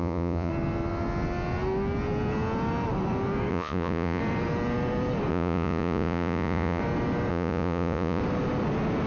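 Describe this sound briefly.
Motorcycle engine pulling through the gears.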